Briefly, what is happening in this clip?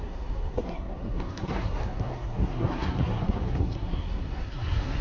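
Wind buffeting the microphone, with waves washing against the hull of a boat out on the open sea.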